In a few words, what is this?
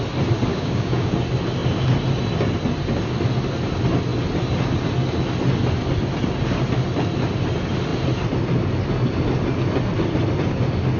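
steam locomotive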